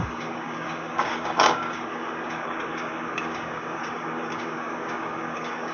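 Light metallic clinks and taps from handling a brass clock plate and a cutting broach in a pin vise, with a few sharp clinks about one to one and a half seconds in. A steady low hum runs underneath.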